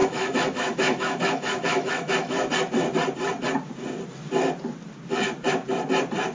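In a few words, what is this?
fretsaw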